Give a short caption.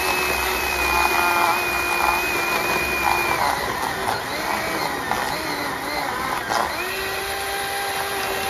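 Ryobi 18-volt brushless cordless chainsaw running at a steady electric whine as it cuts through a dead tree's trunk.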